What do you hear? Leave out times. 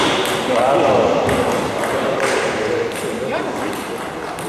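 People talking in a gym hall, with scattered light clicks of a table tennis ball.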